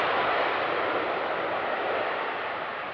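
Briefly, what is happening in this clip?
Boeing 737 MAX's CFM LEAP-1B jet engines roaring on the landing rollout.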